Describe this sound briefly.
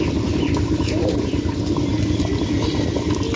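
Small knife cutting fresh coriander leaves on a paper plate, a few light taps over a steady rustling background noise.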